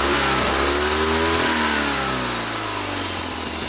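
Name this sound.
lawnmower engine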